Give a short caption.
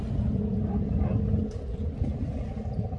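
Outboard motor of a small race boat running at speed across open water: a steady engine drone over a low rumble.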